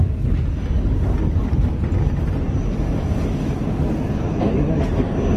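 R46 subway car rolling along a station platform: a steady, loud low rumble of wheels on rail and running gear, with a faint thin high tone above it.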